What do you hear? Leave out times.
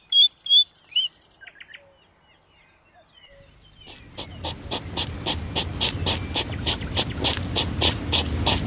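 Hedgehog sounds: a few short high chirps.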